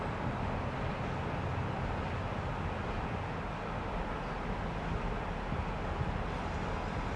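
ChME3 shunting diesel locomotive's six-cylinder diesel engine running at a steady low drone while it moves slowly with a freight train, with no sudden knocks or horn.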